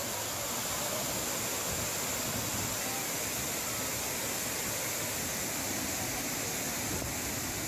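Rain floodwater cascading over a broad rock ledge like a waterfall, a steady rushing of falling water.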